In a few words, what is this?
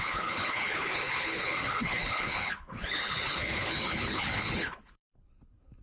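leaf blower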